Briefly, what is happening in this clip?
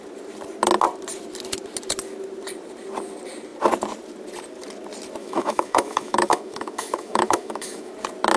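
Irregular metallic clicks, knocks and light scrapes from the BSA Fury's alloy twin-cylinder barrel block being handled and worked down over the pistons onto the crankcase, with a faint steady hum underneath.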